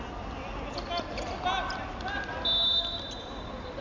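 A short, steady blast on a referee's whistle about three quarters of the way in, the loudest sound, with players' brief shouts before it on the football pitch.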